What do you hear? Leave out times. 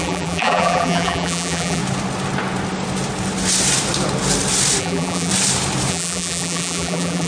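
ZX 720 gilding machine running with a steady low hum.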